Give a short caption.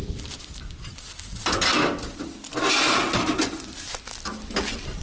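Intermittent rustles, scrapes and light metallic clatter from someone handling the metal of a combine harvester and taking hold of its ladder, in a few short bursts, with the engine not yet running.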